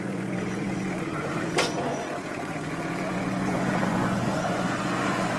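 Nissan Patrol SUV engine running steadily at low revs as the vehicle crawls over a mound of loose soil. A single sharp click sounds about one and a half seconds in.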